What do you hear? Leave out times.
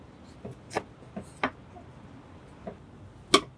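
Chef's knife slicing through geoduck clam meat and tapping down on a bamboo cutting board: about seven sharp knocks at an uneven pace.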